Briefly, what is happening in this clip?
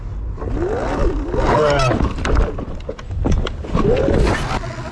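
Sur Ron X electric dirt bike riding.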